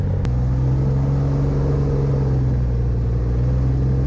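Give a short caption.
Rotax 582 two-stroke engine and propeller of an X-Air microlight running at taxi power.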